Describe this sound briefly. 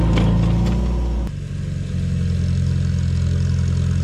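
Farmall tractor engine running steadily under load while pulling a plow through soil.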